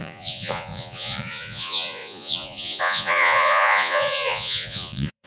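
Aseel rooster crowing: one call about a second and a half long just past the middle, the loudest sound, after a few shorter calls. The sound cuts off suddenly near the end.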